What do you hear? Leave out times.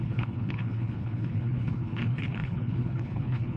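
Boeing 777-300ER cabin noise in flight: the steady, loud drone of the GE90 engines and rushing airflow, with a deep hum underneath.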